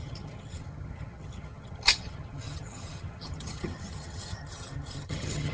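Hand trowel scraping and digging in garden soil, with small scratchy clicks and one sharper click about one and a half seconds in. A steady low rumble sits underneath and cuts off abruptly shortly before the end.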